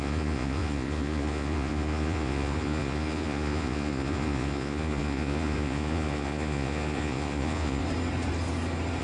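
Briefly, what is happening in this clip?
Heavy truck's engine running at highway speed, heard from inside the cab: a steady low drone over road noise.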